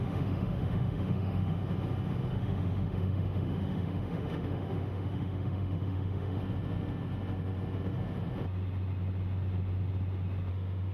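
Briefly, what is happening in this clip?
Single-engine light aircraft's piston engine and propeller droning steadily, heard from inside the cockpit.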